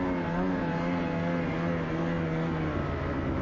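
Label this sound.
snowmobile engine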